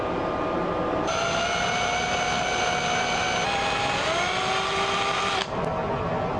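Flex-shaft rotary tool motor whining as it spins a twisted-wire screw eye into a wooden lure body. The pitch drifts and rises a little, and the sound changes abruptly a few times.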